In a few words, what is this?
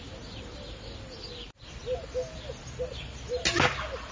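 arrow impact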